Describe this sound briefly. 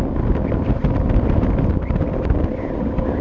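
Wind rushing and buffeting over a cycling camera's microphone while riding a road bike at speed, with tyre and road rumble beneath.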